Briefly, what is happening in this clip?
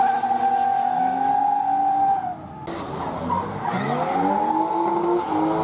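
BMW E36 drift car with a turbocharged Toyota 1JZ inline-six, revving up and down over and over as it slides through corners, with tyres squealing.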